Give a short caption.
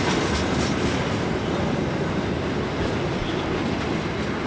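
Grain train rolling past.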